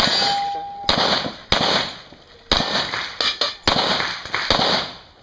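Pistol shots fired at steel targets, about seven at uneven intervals, with a steel plate ringing briefly after the first hit.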